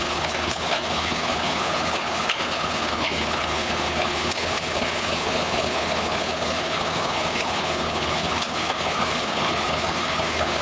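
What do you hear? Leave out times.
Mini excavator's diesel engine running steadily under load, with wood cracking and splintering and debris clattering now and then as its bucket tears apart a timber-framed extension.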